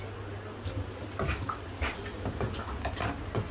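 Steel ladle clinking and knocking against a steel kadhai as milk is stirred while it reduces, several light knocks over the last two or three seconds above a low steady hum.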